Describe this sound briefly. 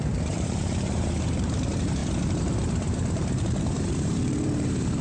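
Motorcycle engines running close by, mostly Harley-Davidson V-twins, a steady loud rumble under an even wash of outdoor noise.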